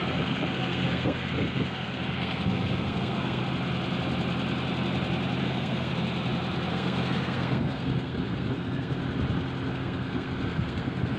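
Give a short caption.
A fishing boat's engine running at a steady pace: a continuous mechanical drone.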